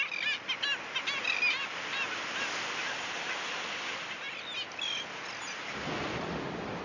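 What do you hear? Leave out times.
Wild birds singing short phrases over and over above a steady hiss.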